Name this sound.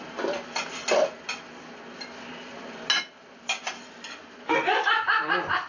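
cutlery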